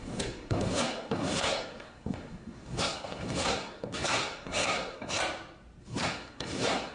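Putty knife scraping and working quick-setting patching compound in a small tub, a dozen or so short scraping strokes about half a second to a second apart.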